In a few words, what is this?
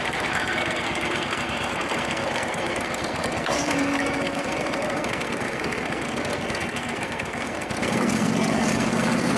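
sawmill engine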